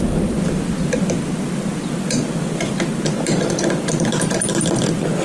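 Metal O-ring pick scraping and ticking in the recess of a T20 Torx screw head on a Duramax fuel filter head, digging out gunk. It makes a run of small, irregular clicks that get busier near the end.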